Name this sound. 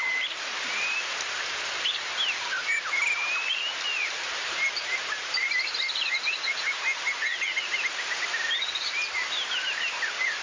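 songbird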